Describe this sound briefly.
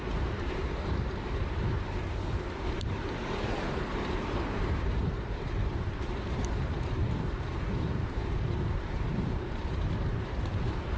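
Wind buffeting the microphone of a handlebar-mounted action camera on a moving bicycle, a steady low rumble mixed with road noise.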